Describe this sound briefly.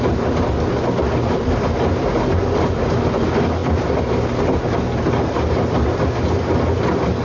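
LG 17 kg front-loading washing machine tumbling a wet load of laundry: a steady low motor hum under water sloshing and irregular soft thumps of the clothes dropping in the drum.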